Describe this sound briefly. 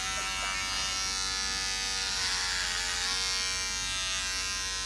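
Battery beard trimmer buzzing steadily as it cuts through hair on the head, its pitch dipping slightly now and then.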